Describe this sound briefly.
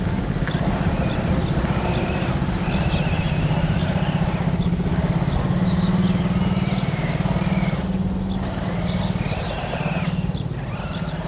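WLtoys L959 RC buggy's electric motor whining, rising and falling in pitch in repeated bursts as the throttle is worked, with scattered clicks.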